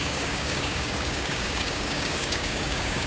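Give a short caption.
Steady rain falling: an even wash of water noise with many small ticks of single drops striking throughout.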